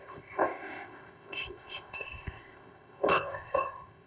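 Glass clinking: light taps early on, then two sharp clinks near the end, each with a brief ring, as the glass terrarium and its glass lid are handled.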